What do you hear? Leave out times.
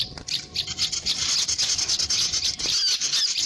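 Bird-lure recording of small songbirds: a loud, dense, unbroken stream of rapid, high-pitched chirps and twitters, played to call small birds in.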